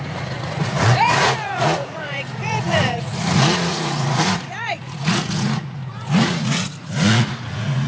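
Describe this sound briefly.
Monster truck engine revving up and down over and over as the truck jumps and drives, with onlookers' voices and shouts over it.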